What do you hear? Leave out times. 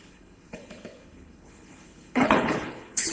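Stainless steel table frame and marble tabletop being handled and set down: a few light knocks.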